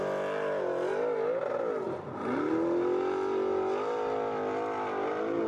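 Formula Offroad buggy engine revving hard on a steep sand hillclimb, its pitch wavering up and down as the wheels spin in the sand. The revs drop sharply about two seconds in, then climb back and hold high.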